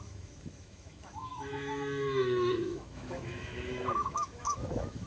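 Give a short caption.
Cattle mooing: several long, deep lows from the herd, about four calls.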